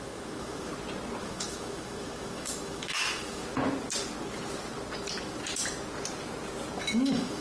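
Light, scattered clicks and knocks of cutlery and dishes at a meal, the sharpest few about two and a half to three and a half seconds in, over a faint steady hum; a short low voice sound near the end.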